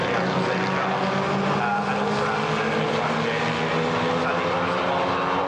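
Historic TVR racing car's engine running hard on the circuit, its pitch climbing slowly as it accelerates away.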